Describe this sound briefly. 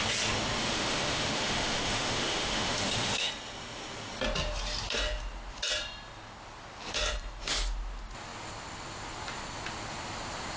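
Pot of mochi kinchaku simmering on a stove, a steady hiss with occasional sharp metal clinks from the pot and lid.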